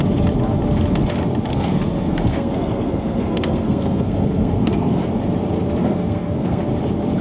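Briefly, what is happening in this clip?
Cabin noise of an Airbus A340-300 on its landing rollout, heard inside the cabin behind the wing: a steady loud rumble and roar from its four CFM56 engines, airflow and wheels on the runway, with frequent small rattles and clicks from the cabin interior.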